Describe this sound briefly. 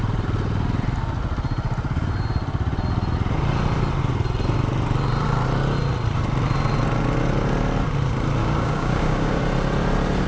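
Motorcycle engine running under way as the bike is ridden.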